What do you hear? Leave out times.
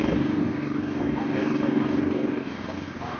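Scattered shouts and calls from players across an open sports field.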